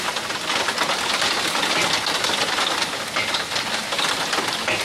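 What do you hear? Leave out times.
Heavy thunderstorm rain falling, a dense spatter of drops hitting surfaces.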